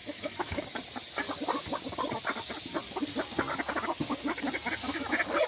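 A flock of hens clucking while pecking rapidly at the dirt floor, a dense run of short, quick taps.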